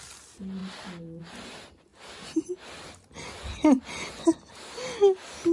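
A person making soft, breathy coaxing sounds and short hums and calls to a kitten hiding under a bed, in short separate bursts; one call falls in pitch about three and a half seconds in.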